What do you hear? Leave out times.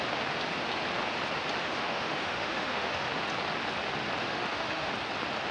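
Fairly heavy rain falling steadily on the street and surrounding surfaces, an even hiss with no breaks.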